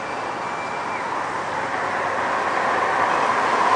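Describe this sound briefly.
Passing vehicle noise.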